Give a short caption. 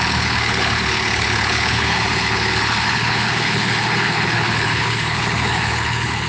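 Ford 4610 tractor's three-cylinder diesel engine running under load as it pushes earth with its front dozer blade.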